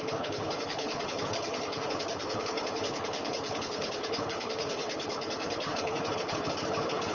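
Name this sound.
starter motor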